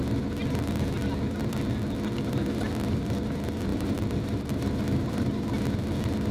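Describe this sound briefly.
Motorboat engine running steadily at planing speed, a constant drone under the rush of wind and water as the boat runs fast over open sea.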